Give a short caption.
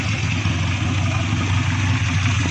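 Suzuki Jimny 4x4 engines idling, a steady low drone that grows gradually louder through the clip.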